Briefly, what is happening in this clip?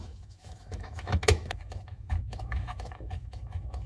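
Small clicks, taps and rubbing of bolts, washers and hand tools as bolts are started by hand into a car's shifter base.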